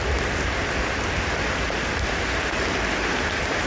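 Heavy rain falling steadily onto floodwater pooled in an underpass, with scattered individual drop ticks.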